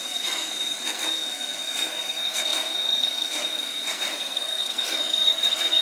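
Pt47 steam locomotive rolling slowly past with its train, its wheels giving a steady high-pitched squeal over irregular knocks and clanks.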